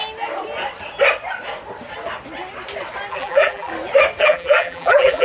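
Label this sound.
dog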